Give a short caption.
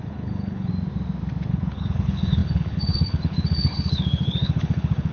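A nearby vehicle engine running with a rapid, even low throb that grows louder.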